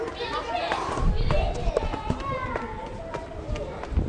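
Background voices of visitors, children among them, talking with no one voice in front, with a few sharp clicks and a brief low rumble a little after a second in.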